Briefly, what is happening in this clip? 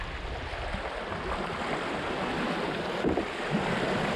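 Fast-moving creek water rushing, with a scattering of short knocks and thumps.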